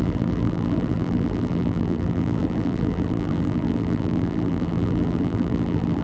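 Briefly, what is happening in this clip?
Steady cabin rumble of an Airbus A319-112 airliner in flight, heard from a window seat over the wing, heaviest in the low end.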